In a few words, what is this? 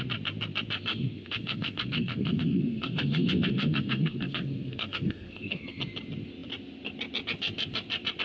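heron chick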